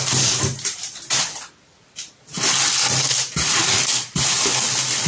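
Rustling and crinkling of packaging as hands rummage inside a cardboard parcel box, with a brief break in the sound about two seconds in.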